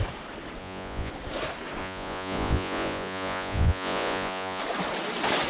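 Shallow muddy pond water sloshing and splashing as hands grope in a hole under the bank, with a steady rush of wind on the microphone and a few low thumps.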